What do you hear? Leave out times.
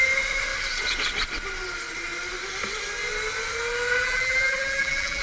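Indoor electric go-kart motor whining. Its pitch rises steadily as the kart accelerates along each straight and drops sharply when it slows for the corners, repeating several times.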